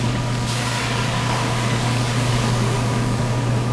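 Hot wok of stir-fried vegetables sizzling over a gas flame; about a second in, pork broth goes into the wok and the hiss turns louder and stays up. A steady low hum runs underneath.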